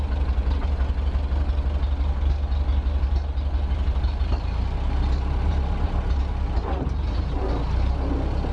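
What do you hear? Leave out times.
1930 Ford Model AA truck's four-cylinder flathead engine running as the truck is driven slowly, a steady low rumble.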